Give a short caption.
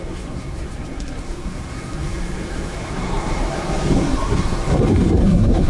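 Electric V-hull RC boat running fast across the water, its motor giving a steady whine.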